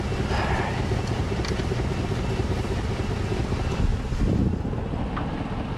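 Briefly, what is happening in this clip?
Ford F-250's 6.2-litre gasoline V8 idling steadily, with a few light clinks of tools on the plow's hydraulic pump fittings.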